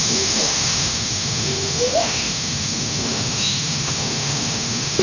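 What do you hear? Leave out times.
Meat sizzling on a tabletop Korean barbecue grill, a steady hiss, with a few light clicks and faint voices behind it.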